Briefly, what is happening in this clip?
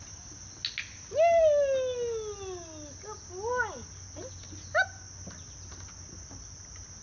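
Insects trill steadily throughout.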